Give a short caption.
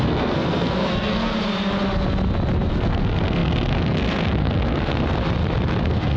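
Hexacopter's electric motors and propellers droning continuously, heard from the onboard camera, with wind rushing over the microphone; the motor pitch wavers slightly up and down.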